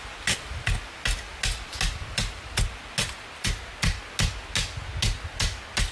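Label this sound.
knife carving wood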